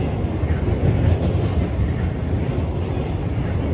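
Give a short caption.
Container flat wagons of a freight train rolling past at close range: a steady, loud noise of steel wheels running on the rails.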